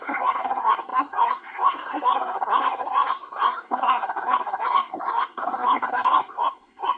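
White-breasted waterhen lure call: rapid, repeated rising 'kru-ak' notes, about two or three a second, over a busy chattering backdrop. The calls falter briefly about seven seconds in.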